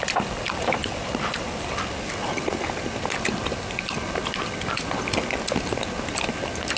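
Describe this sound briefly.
Close-miked mouth sounds of a person eating soft mousse cake: wet lip smacks and chewing.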